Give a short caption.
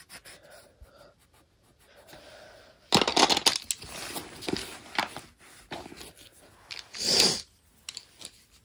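Coloured pencil shading on a paper colouring page: a fast, even scratching of back-and-forth strokes.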